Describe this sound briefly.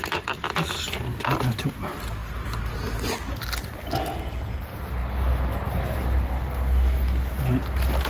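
Clicks, knocks and rattles of a small electric submersible pump and its layflat hose being handled and carried.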